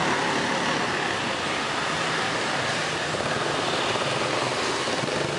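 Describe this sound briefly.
Street ambience: a steady wash of traffic noise from passing motorbikes and vehicles, with voices talking in the background.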